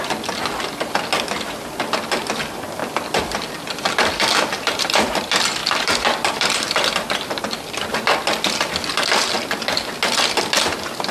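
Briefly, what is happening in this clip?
Bicycle wheel rigged as a miniature Ferris wheel, turned by hand: a fast, irregular clicking and rattling from the wheel and its hanging cabins, coming in bursts as it is pushed round.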